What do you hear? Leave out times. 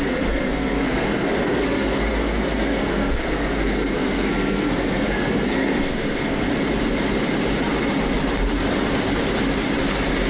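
M-95 Degman main battle tank on the move: engine and running gear sounding steadily.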